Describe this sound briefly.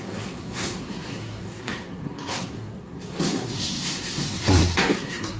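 Scattered light knocks and clicks of handling on a worktop over a steady low electrical hum.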